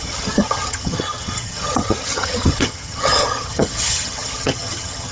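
Footsteps on the rock floor of a narrow cave passage: irregular sharp taps and scuffs, roughly one a second, over a faint low hum.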